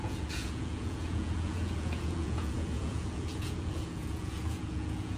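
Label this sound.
compressed air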